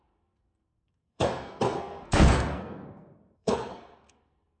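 Semi-automatic pistol fired four times at an indoor range, each shot echoing off the concrete lane: two shots about one and a half seconds in, the loudest just after, and a fourth about a second later.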